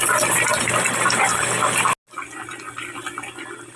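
Pork tinola broth simmering in a wok, a faint crackle of small bubbles popping; about two seconds in the sound cuts off abruptly to near silence.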